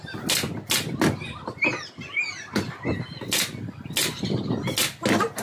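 Nail gun driving nails into a frame of wooden slats: about eight sharp shots at uneven intervals.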